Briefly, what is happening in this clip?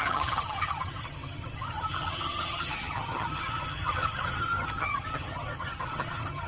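A large flock of chickens clucking continuously as they crowd and peck at feed.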